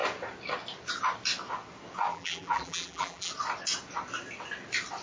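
Close-miked eating sounds of soupy rabokki, ramen noodles and rice cakes: a quick, irregular run of short wet mouth smacks and chewing clicks, several a second.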